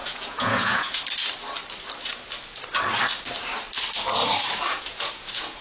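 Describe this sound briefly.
A shar-pei-type dog and a Tibetan mastiff playing: claws clicking and scuffling on a wooden floor, with a few short whines.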